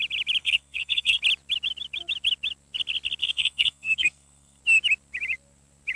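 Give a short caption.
A bird chirping over and over, in long trilled runs and short single notes with brief pauses between them.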